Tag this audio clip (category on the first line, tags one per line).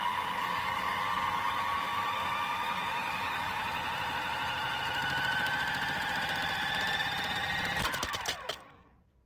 Sound effects > Other mechanisms, engines, machines
collection
enlarge
microfilm
newspapers
archive
film
microscopic
documents
reader
screen
35mm
research
scanner
books
optical
reading
images
light
records
plastic
library